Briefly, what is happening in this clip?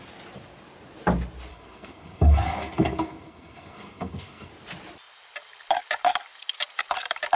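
Plastic bottles of cleaning products being set down one after another on a cupboard shelf: irregular knocks and clicks.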